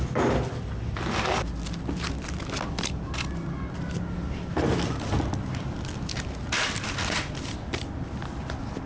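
Scattered knocks, rustles and shuffles of household things being picked up, moved and handled while a cluttered room is cleared out. The sharpest knocks come about half a second in and about five seconds in.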